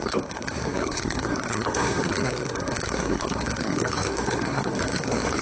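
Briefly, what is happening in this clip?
Bicycle tyres crunching over a gravel road, with constant small rattles and clicks from the bike and a steady hum.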